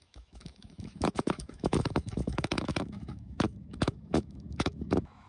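Kick scooter's small wheels rolling over a sidewalk: a loud rattling rumble with many sharp clacks as the wheels cross the paving joints, dropping to a quieter steady rolling noise about five seconds in.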